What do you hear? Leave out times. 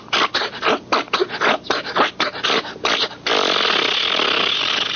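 Man's vocal impression, made with hands cupped over his mouth, of an old Model T Ford starting on a cold morning: a quickening run of sputtering pops.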